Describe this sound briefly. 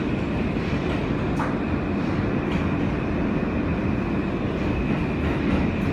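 R160B subway car with Alstom propulsion running at speed: a steady rumble of wheels and running gear with scattered sharp clicks.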